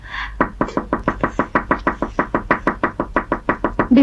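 Rapid, evenly spaced knocking at a door, about eight knocks a second, starting about half a second in: someone at the door.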